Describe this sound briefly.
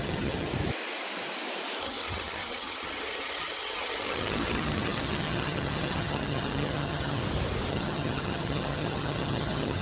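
Steady rushing of Fukiware Falls, a wide horseshoe-shaped curtain waterfall, pouring over its rock ledge close by.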